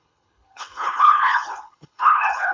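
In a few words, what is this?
dog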